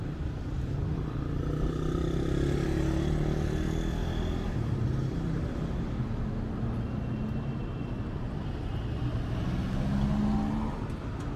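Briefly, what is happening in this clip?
City street traffic.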